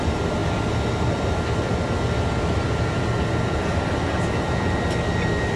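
Cessna 208B Caravan's single PT6A turboprop and propeller, heard from inside the cockpit, running steadily while taxiing in. It is a constant roar with a thin, steady high whine on top.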